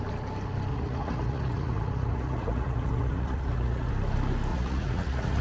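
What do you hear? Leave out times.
Small tiller-steered outboard motor running steadily under way on an inflatable dinghy, with water rushing and splashing in its wake.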